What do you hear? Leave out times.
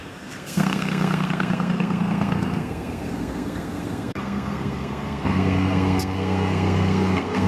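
Engine brakes (jake brakes) on heavy diesel trucks, loud and coming in stretches that start and stop as the trucks slow.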